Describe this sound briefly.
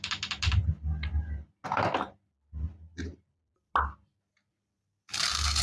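Wooden toy knife cutting plastic toy fruits on a wooden cutting board: scattered clicks and knocks.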